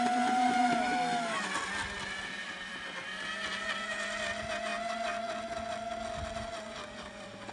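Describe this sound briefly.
Small electric motors spinning the air propellers of homemade radio-controlled airboats.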